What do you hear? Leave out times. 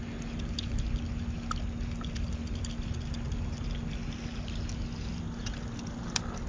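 Wind rumbling on an outdoor camera microphone, with scattered small clicks.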